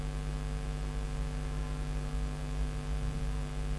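Steady electrical mains hum with its overtones over a faint hiss, unchanging throughout.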